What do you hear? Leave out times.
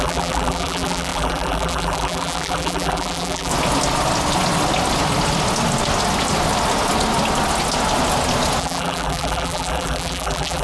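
Small drip waterfall: thin streams of water dripping and trickling down a mossy rock face. It makes a steady, rain-like patter with a few sharper drip ticks.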